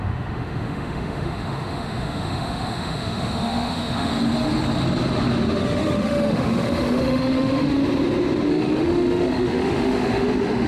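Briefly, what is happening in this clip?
Berlin S-Bahn Class 480 electric multiple unit pulling out of the station and accelerating away.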